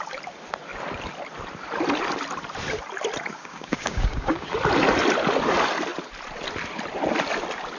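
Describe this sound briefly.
Wading through a shallow creek.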